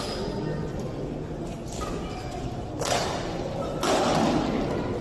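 Badminton rackets striking the shuttlecock in a rally: several sharp hits about a second apart, the loudest about four seconds in, ringing in a large hall over a background of crowd chatter.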